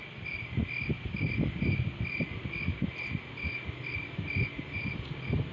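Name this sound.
cricket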